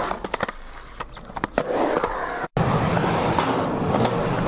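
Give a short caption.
Skateboard wheels rolling and carving around a concrete bowl, the rolling pitch sweeping up and down as the skater pumps the transitions, with sharp clacks of the board and trucks on the concrete.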